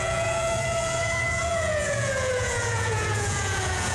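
Arena goal horn blowing one long siren-like tone, held steady and then sliding slowly down in pitch as it winds down, celebrating a home-team goal.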